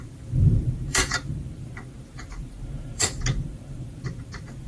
Sound effects > Other mechanisms, engines, machines
MECHSwtch-Samsung Galaxy Smartphone Lamp Switch, Click On, Off Nicholas Judy TDC
A lamp switch clicking on and off.
switch, Phone-recording, lamp, click, off, foley